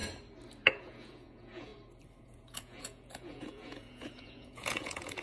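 Two sharp knocks of a small glass jar of hot sauce being handled, its lid and glass knocking, followed by a few light clicks and a short rustle near the end.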